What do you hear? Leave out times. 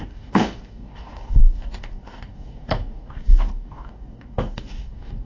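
Trading cards and their cardboard box being handled.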